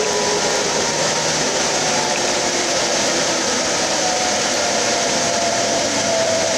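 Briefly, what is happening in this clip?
Steady running noise inside a Link light rail car as the train travels, with faint whining tones that drift slowly upward.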